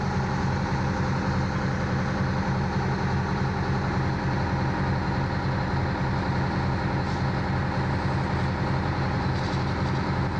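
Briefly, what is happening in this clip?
Fire engine idling with a steady low engine hum.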